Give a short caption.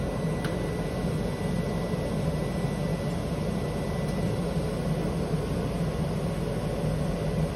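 LÖWER TopSpin denibbing and edge sanding machine switched on and running with no workpiece: a steady, even machine noise with a faint high whine, unchanging throughout.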